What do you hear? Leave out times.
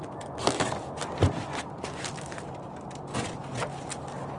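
Box cutter slitting packing tape on a cardboard shipping box: irregular scrapes and clicks of the blade and of hands on the cardboard.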